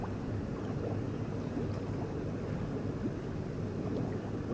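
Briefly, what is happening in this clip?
Water running from an inlet pipe into a lobster holding tank: a steady splashing, with hands moving through the water.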